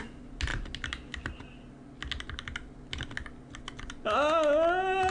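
Typing on an NK65 Entry Edition 65% mechanical keyboard fitted with lubed, filmed Durock L2 linear switches: a quick, irregular run of keystrokes. About four seconds in, a man's drawn-out vocal sound, louder than the keys, starts over the typing.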